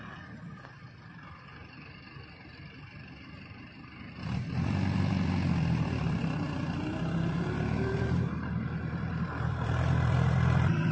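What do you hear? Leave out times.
Mahindra Arjun 555 tractor's four-cylinder diesel engine running under load while hauling a loaded tipping trolley.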